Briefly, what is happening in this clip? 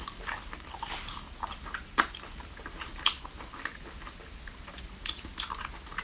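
A person chewing and biting cooked octopus close to the microphone, with short clicks at irregular intervals throughout.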